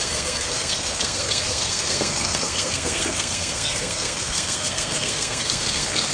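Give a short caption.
Rural tropical outdoor ambience: birds giving many short, high chirps over a steady background hiss.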